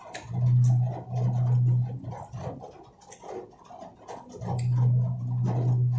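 Plastic fork and knife clicking and scraping as fried chicken is pulled apart in a cardboard takeout box. A low steady hum comes twice, each lasting about a second and a half, and is the loudest sound.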